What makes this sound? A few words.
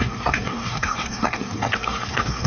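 footsteps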